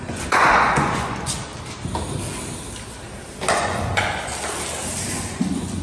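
A sharp knock on a hard surface about half a second in, ringing on with a long echo in a stone stairwell, and a second, fainter knock nearly three and a half seconds in.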